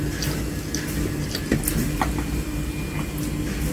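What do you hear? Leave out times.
Scattered light clicks of wooden chopsticks against a ceramic bowl as spaghetti is picked up and stirred, with soft chewing, over a steady low hum.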